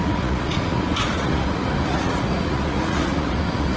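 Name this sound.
staple gun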